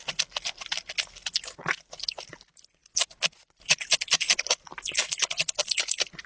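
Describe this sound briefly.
Close-miked chewing and crunching of a sauce-coated fried pork cutlet: dense crackling mouth sounds, broken by a few short pauses between mouthfuls.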